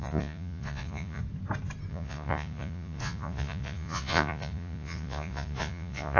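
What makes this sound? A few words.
book pages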